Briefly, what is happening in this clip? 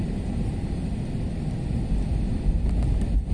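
Airbus A321 cabin noise during landing.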